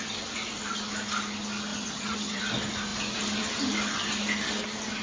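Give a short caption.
A steady low hum, constant in pitch, over an even hiss, with faint scattered small scratchy sounds.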